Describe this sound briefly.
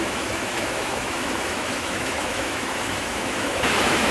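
Mountain valley stream rushing steadily.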